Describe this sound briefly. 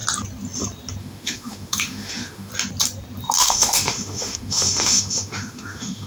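Pani puri being eaten close to the microphone: small clicks early on.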